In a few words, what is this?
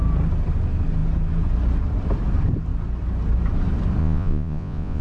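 car engine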